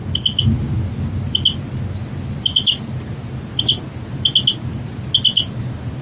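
Cricket chirping faintly with its wings: short chirps of one to three quick pulses at one high pitch, repeated irregularly about every second, with a few sharp high clicks.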